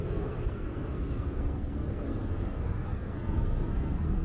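City street noise: a steady low rumble of passing traffic.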